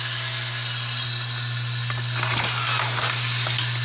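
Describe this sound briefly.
Automatic screw feeding and driving system at work.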